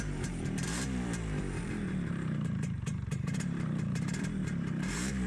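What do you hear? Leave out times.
Yamaha RX135 two-stroke single-cylinder motorcycle engine, about 20 years old, running and being revved up and down over and over.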